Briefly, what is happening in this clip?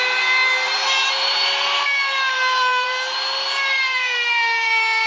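Bosch palm router running at high speed and cutting into a wooden piano leg. Its whine dips and recovers again and again as the bit takes load, over a steady lower hum.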